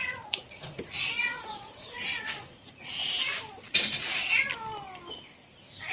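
A domestic cat meowing several times in a row, the longest meow about three and a half seconds in, falling in pitch.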